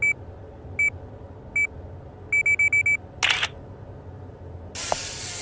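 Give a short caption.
Camera self-timer beeping: single beeps that speed up into a rapid string.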